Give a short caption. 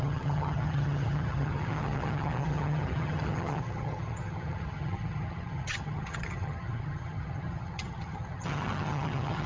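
Outdoor background noise: a low rumble of distant road traffic with a steady hiss, switching abruptly to a slightly different background a few times.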